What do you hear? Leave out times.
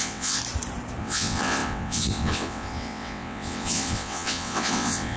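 Bubble wrap, tape and a card being handled while a seed packet is wrapped and taped: faint, scattered clicks and rustles.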